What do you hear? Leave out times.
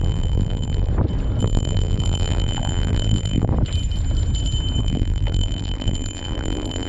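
Mountain bike riding fast down a dirt singletrack: wind buffeting the camera microphone and tyres rolling and rattling over the rough trail, with occasional knocks from bumps. A steady high whine sits over the noise.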